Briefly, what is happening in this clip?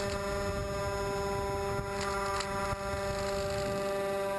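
Twin brushless outboard motors (D2826-6, 2200kv on 3S) spinning 6x4 propellers, heard from the plane's onboard camera as a steady multi-toned whine.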